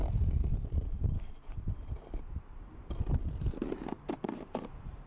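Pencil scratching across plywood in short strokes as it is swung in an arc on a stick compass. Under it runs a loud, uneven low rumble of wind on the microphone.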